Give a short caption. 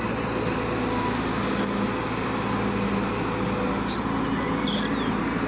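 JCB tracked excavator's diesel engine running steadily under load while its hydraulic boom and bucket move.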